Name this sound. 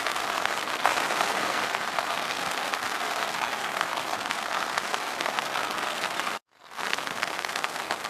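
rain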